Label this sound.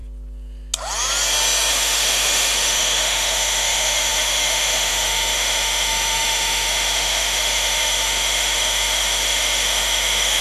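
heat gun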